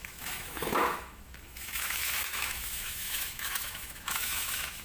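Newspaper rustling and crinkling as it is laid on a tile floor with a heap of crumbly rat-poison bait on it, with one short sharp sound about a second in.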